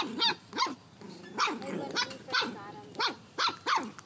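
Dogs play-fighting, barking in about nine short, sharp yaps that come in quick clusters, with low growling between them.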